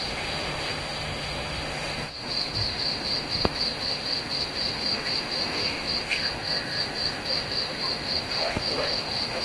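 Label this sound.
cricket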